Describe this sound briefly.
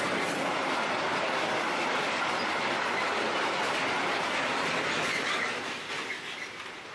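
Electric-hauled freight train of hopper wagons passing close by.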